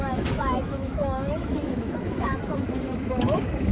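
Riders' voices calling out over the steady low rumble of a moving amusement-park ride.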